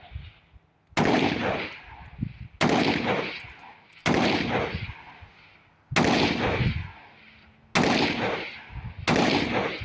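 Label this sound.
rifle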